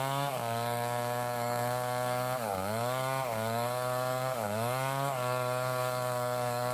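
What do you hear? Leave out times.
Two-stroke chainsaw ripping lengthwise through a mango log.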